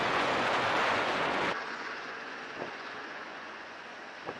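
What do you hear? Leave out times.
Steady rushing noise of carrier flight-deck operations: a helicopter hovering with a sling load, with wind and deck machinery.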